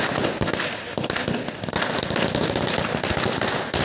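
Firecrackers going off in a rapid, irregular run of sharp cracks, with a few louder bangs among them.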